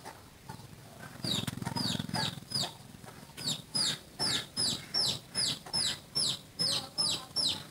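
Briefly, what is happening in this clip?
Bird calls.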